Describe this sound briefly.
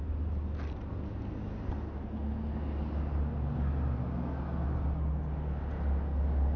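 Steady low outdoor rumble picked up by the drone's onboard camera mic.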